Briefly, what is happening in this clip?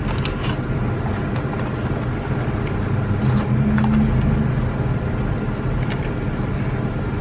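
Art supplies being handled: scattered clicks and taps as a metal pencil tin, a plastic pencil pack and cardboard paint boxes are picked up and set down.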